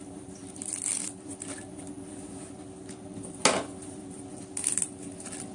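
Curry leaves rustling as they are dropped by hand into a stainless-steel mixer-grinder jar, with a sharp tap against the jar just before three and a half seconds in.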